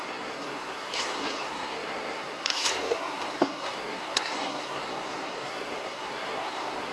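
A river rushing steadily, with a few light clicks and knocks over it and a brief rising squeak a little after the middle.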